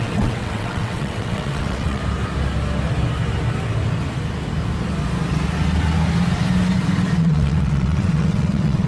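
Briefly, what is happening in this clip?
Steady low rumble of road traffic passing the roadside stall.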